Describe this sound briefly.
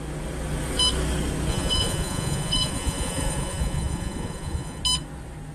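Key-press beeps from a Xerox WorkCentre 7225 copier's touchscreen as letters are tapped on its on-screen keyboard.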